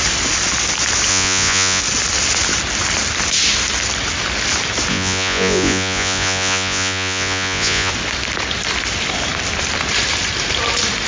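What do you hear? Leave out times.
Steady rain falling through woodland.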